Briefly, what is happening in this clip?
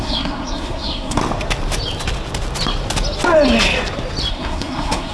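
Tennis rally on a clay court: sharp pops of the ball off the rackets and scuffing steps.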